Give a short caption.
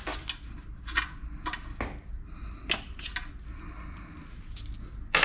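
Hand tools and hardware clicking, clinking and rattling as a ratchet wrench works the 10 mm bolts of a small diesel engine's plastic fan shroud and the shroud, with its recoil starter, is worked loose and lifted off.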